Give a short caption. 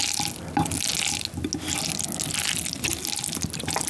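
Wooden chopsticks mixing sauce-coated jjapaghetti noodles with shrimp and octopus on a plate.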